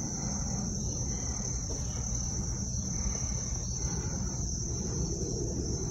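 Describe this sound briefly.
Insects trilling in one continuous, steady, high-pitched drone, over a low rumble.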